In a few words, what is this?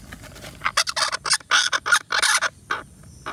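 parakeet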